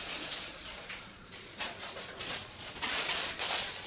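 Steel tension wire being handled and rubbed against metal fence posts: irregular scraping and rasping, loudest about three seconds in.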